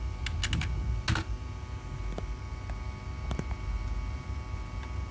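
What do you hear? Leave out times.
Key presses on a computer keyboard.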